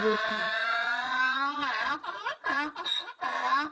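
Donkey braying: one long drawn-out call, then a run of shorter calls in quick succession.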